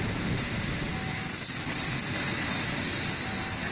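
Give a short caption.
A freight train of flat wagons rolls slowly past over a level crossing, its steel wheels running on the rails.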